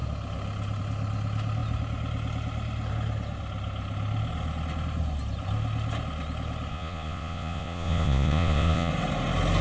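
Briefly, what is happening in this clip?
Kubota M6040 tractor's four-cylinder diesel engine running under load through the field.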